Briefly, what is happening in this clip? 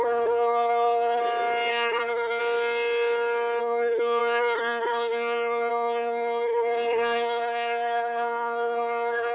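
ACA P-50 rotating electromechanical siren sounding the steady Alert tone at full speed.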